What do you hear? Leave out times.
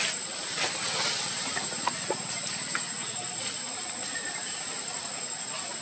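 Steady high-pitched drone of forest insects with a hiss, broken by a few short clicks.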